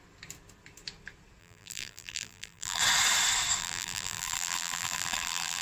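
Hot ghee tempering of mustard seeds, dried red chili and cumin poured from a small tempering ladle into rasam in a stone pot, starting to sizzle suddenly about three seconds in. The sizzle eases briefly, then comes back louder and holds. A few faint clicks come before it.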